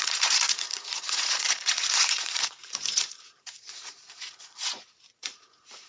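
Plastic wrapper of a 1990 Topps cello pack of baseball cards crinkling and tearing as it is pulled open by hand, loud for about the first three seconds. After that come a few soft clicks and rustles of the cards being handled.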